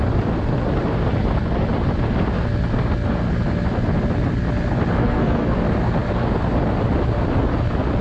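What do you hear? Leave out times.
Wind buffeting the microphone on a Honda scooter ridden at about 60–70 km/h, over the steady hum of the scooter's engine and tyres on the road.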